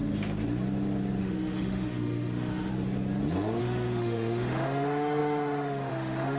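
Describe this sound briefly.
A racing sports prototype's engine at high revs passes with its pitch falling and fades away.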